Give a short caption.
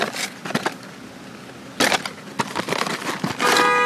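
Cardboard toy box and plastic packaging being handled and opened: irregular clicks, rustling and crinkling.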